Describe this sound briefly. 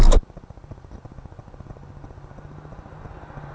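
Car cabin noise from a dashcam.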